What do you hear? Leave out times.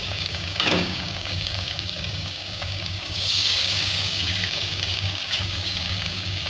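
Oil and masala sizzling steadily in a kadai as raw eggs are cracked in one after another.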